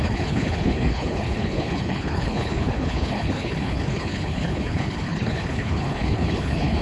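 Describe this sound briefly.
Florida East Coast Railway freight train's cars rolling past at close range: a steady rumble with the clatter of wheels over the rails.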